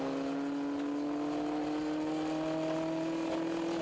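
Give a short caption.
Honda club race car's four-cylinder engine heard from inside the cockpit, running hard at steady high revs.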